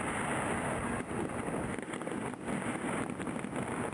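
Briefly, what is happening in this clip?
Fireworks display going off, with scattered bursts heard under a steady, loud rushing noise.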